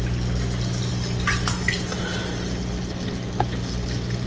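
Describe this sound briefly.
Aquarium equipment running: a steady low electrical hum from a pump, with faint trickling water and a couple of small clicks.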